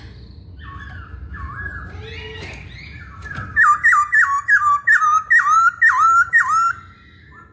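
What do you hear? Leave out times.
Caged masked laughingthrush calling in loud bursts.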